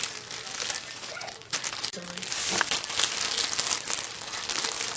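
Gift wrapping and packaging crinkling and rustling as it is handled, an irregular run of crackles.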